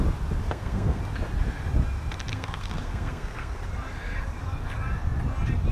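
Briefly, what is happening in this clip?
Wind rumbling on a handheld camera's microphone while walking outdoors, with scattered low knocks of footsteps and handling.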